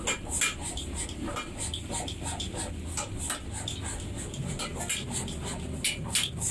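Steady low hum of the electric air blower forcing air into a mud-built forge furnace, with irregular sharp crackles and clicks over it.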